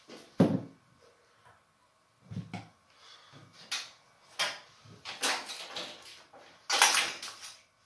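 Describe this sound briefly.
Hands handling the oven's insulation blanket and sheet-metal casing: irregular rustling and scraping with a few sharp knocks.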